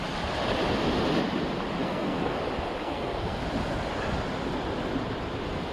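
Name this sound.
ocean surf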